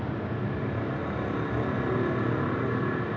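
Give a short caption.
Steady road-traffic noise.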